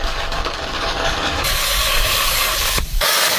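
Handheld plasma torch cutting a notch in steel plate: a loud, steady hiss that starts about one and a half seconds in and breaks off briefly a couple of times.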